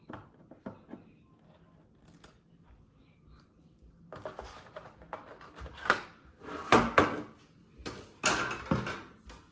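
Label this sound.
handling noise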